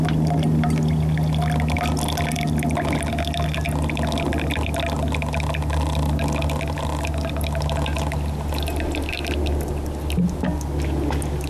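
Hot water poured in a steady stream from a stainless steel kettle into a coffee drip bag on a mug, the stream running on until it stops near the end. Two brief knocks about ten and a half seconds in.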